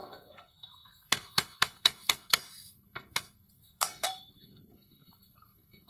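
Metal ladle clinking against a metal cooking pot of vegetable biryani: a quick run of about six sharp clinks, then two pairs of single clinks. The biryani is being stirred while its last water cooks off.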